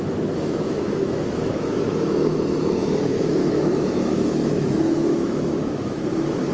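Steady street traffic noise: vehicle engines running close by, with a continuous hum that drifts in pitch.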